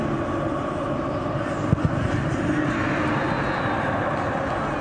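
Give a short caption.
Pitch-side sound in a football stadium with empty stands.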